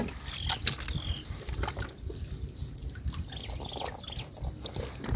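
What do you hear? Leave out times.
Water dripping and trickling as lotus leaves are handled and lifted out of shallow water by hand, with a few scattered sharp clicks.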